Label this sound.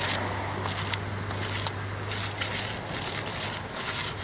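paint roller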